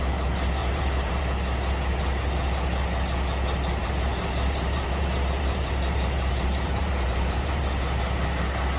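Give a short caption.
KiHa 183-series diesel express railcars idling with a steady low engine drone.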